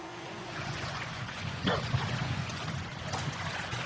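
Wind and small waves washing on a shingle beach, a rushing outdoor noise with a low rumble, starting about a second in.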